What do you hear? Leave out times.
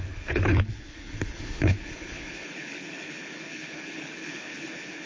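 Rushing whitewater of a steep creek rapid.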